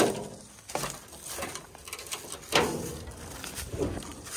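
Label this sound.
footsteps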